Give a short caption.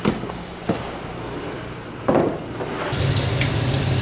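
Kitchen work: a few sharp knocks and clatters.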